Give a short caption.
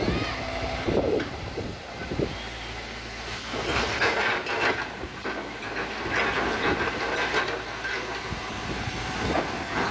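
Hitachi crawler excavator's diesel engine working under load as the boom pushes against an oil palm trunk, with a run of sharp cracks and knocks from the trunk and the machine.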